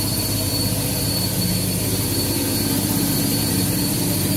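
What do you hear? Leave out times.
Proline front-loading washing machine spinning.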